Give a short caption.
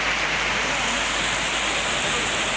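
Rain falling steadily onto a flooded paved courtyard, an even hiss of rain on standing water.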